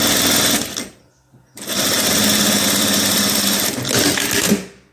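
Industrial sewing machine stitching a folded strip of bias tape. It runs for about a second, stops briefly, then runs steadily for about two more seconds and ends with a few clicks.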